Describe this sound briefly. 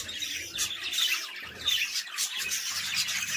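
A colony of many budgerigars calling at once, a dense, continuous chatter of chirps.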